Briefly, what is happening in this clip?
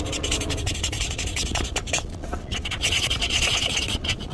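A marker scratching across paper in quick, irregular strokes as a drawing is coloured in.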